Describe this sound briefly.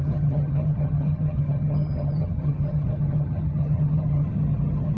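Engine and running noise of a double-decker bus heard from inside the upper deck: a steady low drone that swells and eases a little as the bus drives.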